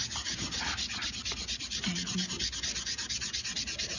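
A small piece of charcoal rubbed rapidly back and forth over a sheet of paper: a dry, scratchy scraping made of quick, even strokes.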